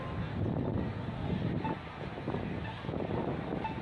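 Wind buffeting the microphone over street noise, in uneven gusts with the strongest about a second in. Faint short beeps of a pedestrian crossing signal sound about every one to two seconds.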